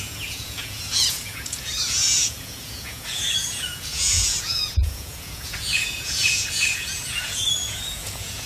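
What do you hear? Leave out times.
Wild birds chirping and calling in many short notes, over a steady low rumble.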